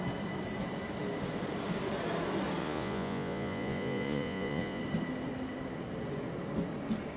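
A Southern Class 377 Electrostar electric multiple unit passing close along the platform: a loud, steady rush of wheel and running noise with a steady high whine. In the second half, a few sharp clicks come in pairs as the wheels cross rail joints.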